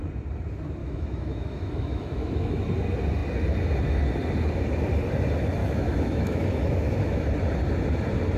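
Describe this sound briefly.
Koleje Śląskie EN75 electric multiple unit pulling into the station, its running rumble and clatter growing louder as it passes close by, with a steady high-pitched squeal of wheels and brakes as it slows.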